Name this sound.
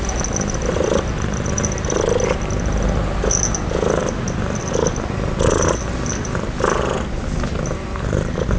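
cat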